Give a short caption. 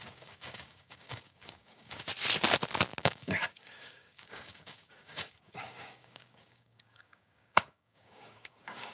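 Plastic cling wrap being handled and pulled off its roll, crinkling and tearing in several loud rustling bursts, with scattered clicks and knocks in between.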